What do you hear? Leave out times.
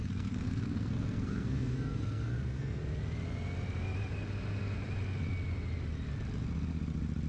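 Kawasaki Z900's inline-four engine pulling at low road speed.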